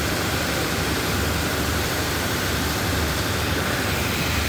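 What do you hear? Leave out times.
A standing diesel passenger train's engines run steadily at idle, giving a loud, unchanging low hum.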